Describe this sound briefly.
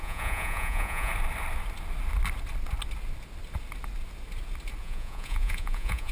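Wind buffeting and low rumble on a helmet-mounted GoPro HD's microphone as a Specialized FSR Pro full-suspension mountain bike rolls along a dirt singletrack.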